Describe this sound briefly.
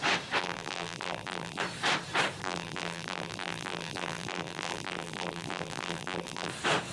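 Saddle-tank steam locomotive hauling a train of hopper wagons.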